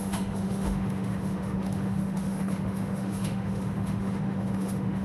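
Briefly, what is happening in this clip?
A steady low hum, with scattered soft clicks and squelchy taps as a plastic spoon stirs thick ground-meat sauce in a pot.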